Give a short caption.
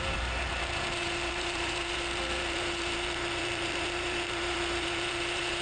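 Align T-Rex 600ESP electric RC helicopter in flight, heard on board: a steady whine from the motor and drive gears over the whir of the rotors.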